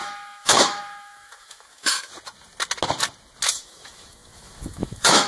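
Rifle shots fired close by: two in quick succession right at the start and a third near the end, each followed by a short ringing tail. Quieter sharp knocks fall in between.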